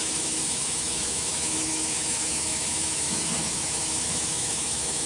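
Steady hiss of hot air rushing from a HIGHTEX S700 hot air welding machine's blower and nozzle.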